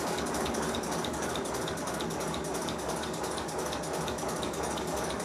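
5 inch gauge GWR pannier tank model locomotive running in reverse on compressed air on a rolling road: a steady, rapid mechanical clatter from its motion and wheels turning on the rollers.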